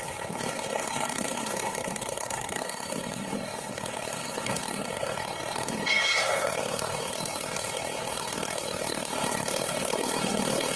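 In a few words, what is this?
tractor engine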